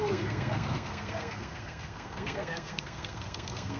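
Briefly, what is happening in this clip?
Busy street-market background.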